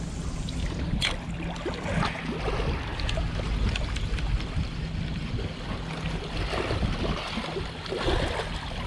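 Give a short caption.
Wind on the microphone and small waves lapping against a rocky shoreline.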